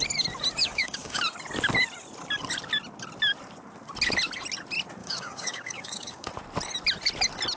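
A phone handled by a toddler: sharp knocks and rubbing on the microphone, over many short, high chirps and squeaks.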